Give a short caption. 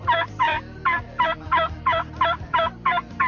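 Wild turkey yelping.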